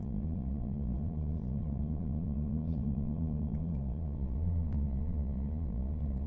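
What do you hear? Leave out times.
Engine drone and road rumble inside a moving VDL Futura coach. The rumble is low and steady, and the engine's pitch shifts a few times as the coach's speed changes.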